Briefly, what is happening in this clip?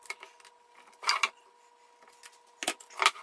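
Pine boards and strips being handled on a wooden workbench: scattered knocks and clicks as pieces are set down and shifted.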